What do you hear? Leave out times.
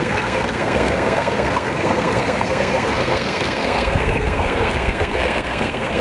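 Shallow mountain stream rushing and splashing over granite rocks, heard close up as a steady rush of water.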